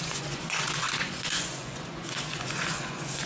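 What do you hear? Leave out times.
A sheet of paper rustling and being creased by hand as it is folded.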